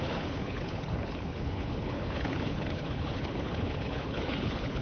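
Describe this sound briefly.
Steady wind buffeting the microphone of a camera moving with a mountain-bike rider, a loud low rumble throughout.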